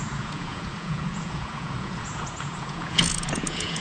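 A faint steady background hum, then about three seconds in a sudden burst of clicks and rattles from the fishing reel and rod as he starts reeling in a hooked fish.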